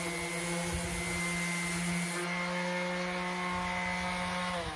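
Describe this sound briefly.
Bauer electric random orbital sander running against the steel mower deck, sanding off rust and old paint with a steady motor hum and rubbing.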